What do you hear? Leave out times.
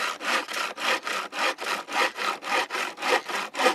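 Homemade wooden frame saw cutting through a branch with quick, even back-and-forth strokes. It saws in two bouts.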